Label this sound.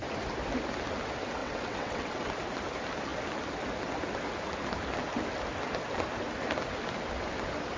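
stream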